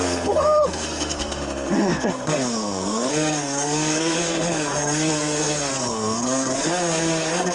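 50cc two-stroke dirt bike engine riding off-road, its revs falling and climbing again every second or two as the throttle is worked. A brief loud high-pitched sound comes under a second in, and a loud jumble of sound at about two seconds.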